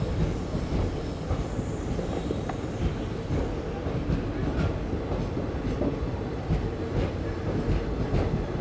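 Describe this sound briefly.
Blue ICF passenger coaches of an Indian Railways express train passing close by at speed: a steady rumble and clatter of steel wheels on the rails.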